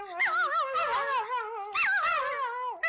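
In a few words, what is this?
dog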